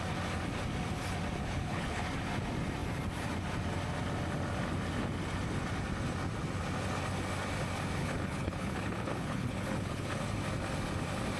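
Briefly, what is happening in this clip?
Yamaha XSR155's single-cylinder four-stroke engine running at a steady cruise, with wind rushing over the microphone.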